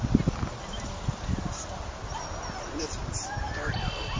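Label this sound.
dog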